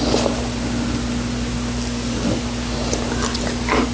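A cockatoo's beak nibbling at a dog's fur: a few faint soft clicks and rustles, with a sharper click near the end, over a steady low electrical hum.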